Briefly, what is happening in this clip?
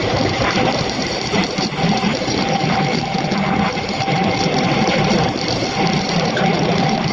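A road racing bike in motion, heard through a handlebar-mounted camera: a steady rattling buzz of road vibration, tyre and wind noise.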